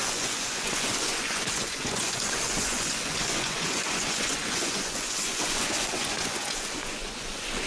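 Steady rushing noise of a dog sled moving over snow, with irregular scrapes and knocks throughout.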